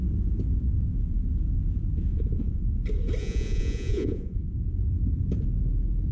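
Cordless drill-driver spinning briefly on a screw in an air conditioner's plastic housing, its motor whine rising and then winding down over about a second, about halfway through. A steady low rumble runs underneath, with a couple of light knocks.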